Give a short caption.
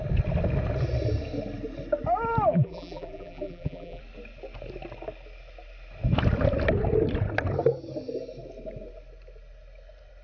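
Underwater sound of a scuba diver breathing through a regulator.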